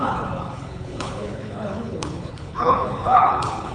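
People's voices calling out during a sepak takraw rally, loudest shortly before the end, with three sharp knocks of the takraw ball being kicked about a second apart.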